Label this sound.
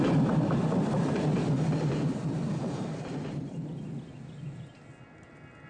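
diesel locomotive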